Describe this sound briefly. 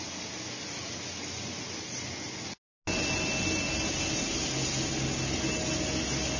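Steady running noise of CNC longitudinal (Swiss-type) lathes on a machine-shop floor: a continuous mechanical hum and hiss.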